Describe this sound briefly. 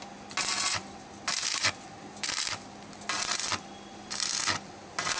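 Electric arc welder stitch-welding a mild steel pipe joint, the arc struck in short bursts of noise.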